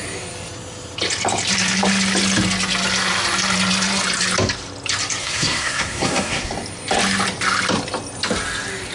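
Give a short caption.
Zuru Micro Boats toy speedboats running in a plastic water track, their propellers churning and splashing the water.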